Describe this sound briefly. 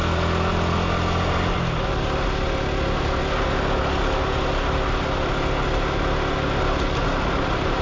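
Vehicle engine running steadily while under way, with road noise.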